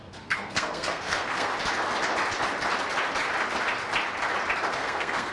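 Audience applauding. The clapping breaks out about half a second in and then continues as a dense, steady patter.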